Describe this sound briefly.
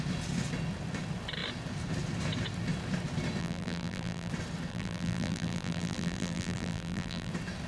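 Freight train of covered hopper cars rolling past with a steady rumble, the wheels clicking over the rail joints.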